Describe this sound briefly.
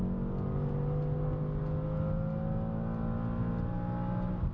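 BMW M6's twin-turbo V8 heard from inside the cabin under hard acceleration: a steady drone.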